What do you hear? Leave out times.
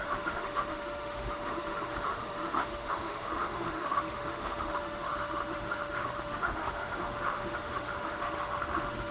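Drill press spinning a drum sander while a briar pipe bowl is pressed against it: a steady motor hum under a rasp of sanding that swells and eases as the wood is worked against the drum.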